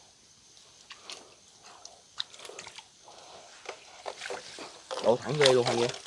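Wet mesh fish net being handled in shallow water, with scattered small clicks, crackles and light splashes as the net and the small fish caught in it move. A person's voice is heard briefly near the end.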